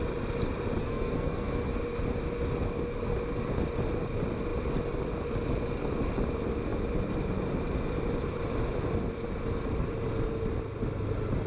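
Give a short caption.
Kawasaki Versys 650 parallel-twin motorcycle cruising steadily on a highway, its engine drone heard through wind noise on the helmet or bike-mounted mic.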